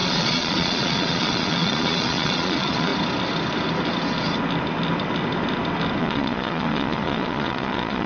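Huron milling machine running steadily, its spindle turning a grooving head in a cylinder bore of a 6.0 L Chevy LS engine block to cut an O-ring groove. About halfway through the highest hiss drops away while the machine keeps running.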